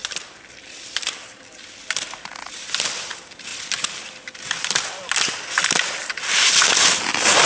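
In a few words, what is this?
skis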